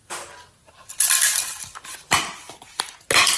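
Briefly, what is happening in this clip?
Hands handling and squeezing rubber squishy toys.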